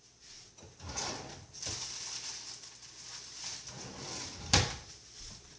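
Kitchen drawers and cupboards being opened and rummaged through, with irregular rustling and clatter and one sharp knock about four and a half seconds in.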